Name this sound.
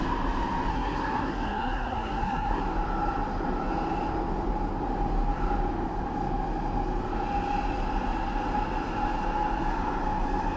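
vehicle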